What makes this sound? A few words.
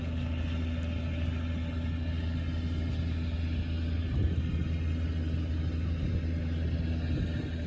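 boat engine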